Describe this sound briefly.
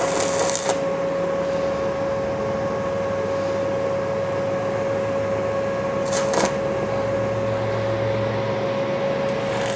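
Stick (MMA) arc welding on thin sheet steel with a small 130 A inverter welder: the electrode arc crackles and spits in six short bursts.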